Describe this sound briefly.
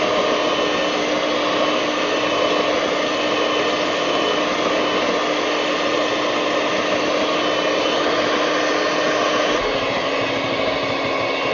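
Moulinex electric hand mixer running steadily, its beaters whipping egg whites and sugar into stiff meringue.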